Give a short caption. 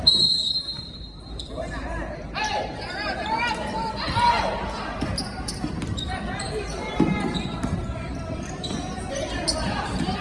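A basketball bouncing on a gym's hardwood floor during a game, with players and spectators calling out across the hall.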